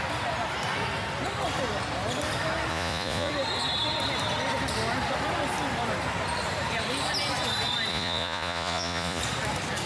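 Basketball game play: a ball bouncing on a hardwood court and sneakers squeaking briefly about three and a half and seven and a half seconds in, over steady chatter of spectators' voices.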